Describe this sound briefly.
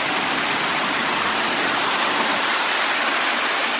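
Rushing water from a waterfall and the boulder-strewn stream below it: a steady, even rush.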